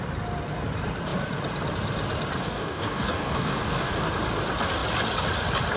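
Small narrow-gauge diesel locomotive approaching with its train, the engine running and growing steadily louder. A thin, high, steady squeal joins in from about two and a half seconds in.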